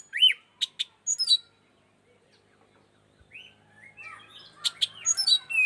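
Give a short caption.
Caged orange-sided thrush (anis cendana) singing in bursts of varied chirps and whistles with quick rising and falling slides, short pauses between phrases.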